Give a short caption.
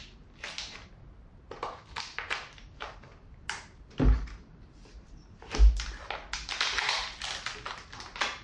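Plastic bag and packaging crinkling as vacuum-sealed packs of liver are handled, with a few soft thunks as the packs are set down on a wooden cutting board.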